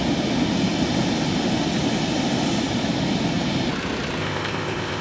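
Tractor engine running steadily on the beach, a dense low drone mixed with surf. About four seconds in it gives way to quieter, more open beach ambience.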